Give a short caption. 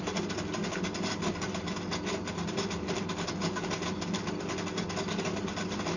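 Electric potter's wheel motor spinning a bowl.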